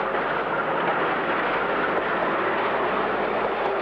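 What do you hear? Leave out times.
Melbourne W2-class tram running along its rails close by.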